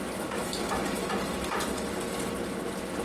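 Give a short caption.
A spoon stirring rice and peas in a saucepan, clicking and scraping against the pot a dozen or so times at irregular intervals, over a steady sizzle of the coconut milk boiling down.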